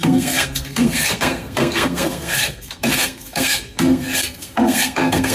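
Metal ladle scraping around the inside of a large cooking pot while stirring, in repeated rasping strokes a little more than one a second.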